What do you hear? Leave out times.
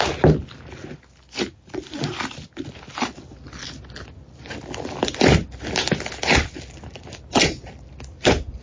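Hands squishing and kneading clay slime in a glass tray: irregular sticky crackles and pops as the slime is pressed and pulled, with a couple of quiet pauses.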